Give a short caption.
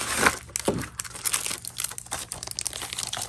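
Cardboard packaging and plastic wrap rustling and crinkling as a toy box is opened and its cardboard inner tray and plastic-bagged contents are slid out and handled.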